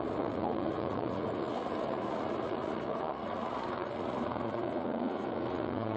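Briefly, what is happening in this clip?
Two Royal Navy Lynx-family helicopters flying past in close formation.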